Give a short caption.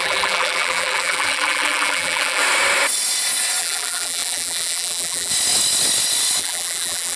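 Evolution R255SMS 10-inch sliding mitre saw's multi-purpose blade cutting through heavy steel box section: a loud, continuous harsh grinding.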